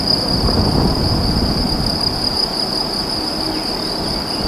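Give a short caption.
Crickets or bush-crickets in the grass, a steady fast-pulsing high trill.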